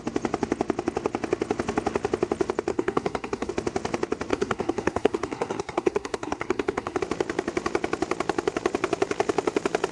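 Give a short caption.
Bell UH-1H Huey helicopter coming in to land, its two-bladed main rotor beating in a rapid, steady blade slap that grows louder as it approaches.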